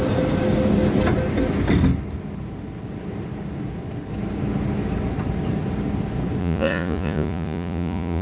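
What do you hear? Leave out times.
MTR M-Train electric multiple unit running in a tunnel, heard from inside the car: a constant rumble of wheels on track with steady motor tones.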